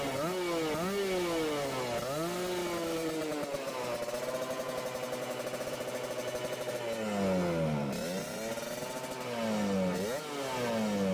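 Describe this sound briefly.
Yamaha RX-King 135cc single-cylinder two-stroke engine being revved in repeated quick throttle blips, the pitch shooting up and falling back each time. Between the blips it settles briefly into a steady idle.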